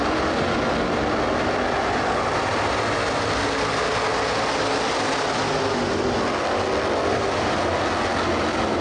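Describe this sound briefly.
A field of dirt-track street stock race cars circling the track together, their engines running in a steady, loud mix.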